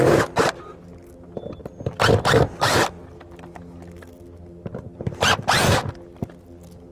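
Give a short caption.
DeWalt 20V cordless impact driver backing screws out of a metal pipe boot's flange on a metal roof panel, one screw at a time.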